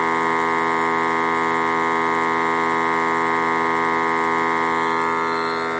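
Steady electrical hum, a buzzing tone with many overtones, unbroken and slightly quieter near the end.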